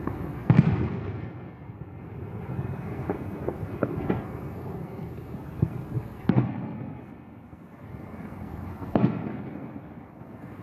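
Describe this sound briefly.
Aerial firework shells bursting.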